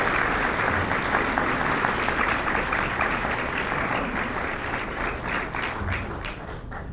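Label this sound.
applause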